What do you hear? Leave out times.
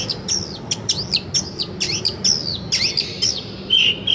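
Long-tailed shrike (cendet) singing hard: a continuous, varied stream of rapid chirps and whistled phrases.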